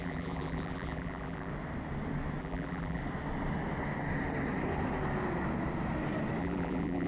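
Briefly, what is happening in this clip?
A double-decker Alexander Dennis Enviro500 diesel city bus runs past at close range.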